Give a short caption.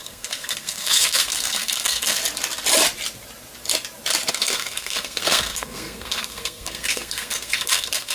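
Foil trading-card pack wrappers being torn open and crinkled by hand, in irregular bursts of crackling.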